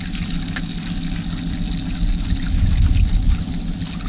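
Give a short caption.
Light splashing and trickling of water as a hooked crappie thrashes at the surface and is lifted out.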